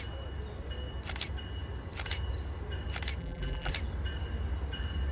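Railway warning bell clanging about once a second, with a high ringing tone between the strikes, over a low steady rumble as a passenger train approaches the station.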